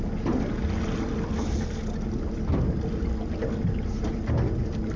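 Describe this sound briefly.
A boat's outboard motor running at a steady drone.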